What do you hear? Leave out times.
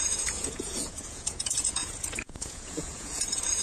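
Spoons and cutlery clinking lightly against soup bowls and plates, a scatter of small, thin clicks.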